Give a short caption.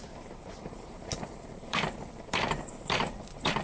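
A wooden board knocking on a wooden jig: about eight sharp knocks in quick succession.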